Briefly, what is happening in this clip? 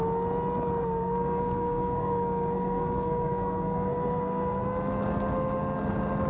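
Race boat engine running hard at high, steady revs, its pitch wavering slightly and slowly climbing.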